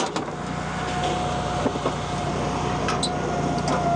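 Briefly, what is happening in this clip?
A firewood processor with a Honda iGX700 V-twin engine running steadily under load, with a continuous whine over the engine hum. Split firewood knocks and clatters as pieces tumble off the conveyor into a metal hopper.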